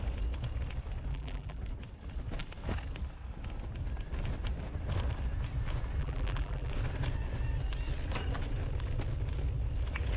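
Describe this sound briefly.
Wind buffeting an action camera's microphone on a moving mountain bike, a heavy low rumble, with many short clatters and knocks from the bike running over a rough trail.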